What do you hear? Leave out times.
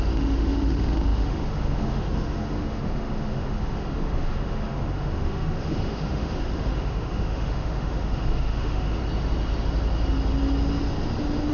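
MAN Lion's City LE Ü city bus with its D0836 EEV six-cylinder diesel and ZF Ecolife automatic gearbox, heard from inside the passenger area ahead of the rear axle. A steady low rumble, with the engine note rising, holding and dropping several times as the bus drives.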